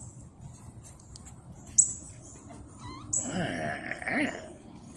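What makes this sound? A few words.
puppy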